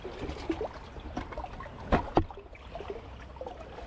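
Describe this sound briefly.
Water splashing and trickling in a live-bait bucket as a hand reaches in to catch a live mullet, with a few sharp knocks.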